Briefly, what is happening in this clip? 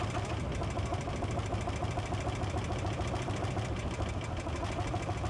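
Lanz Bulldog tractor's single-cylinder two-stroke hot-bulb engine idling with a steady, even beat.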